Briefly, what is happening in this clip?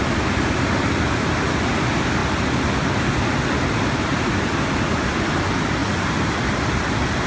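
Small waterfall and rapids rushing over rocks: a steady, unbroken rushing noise.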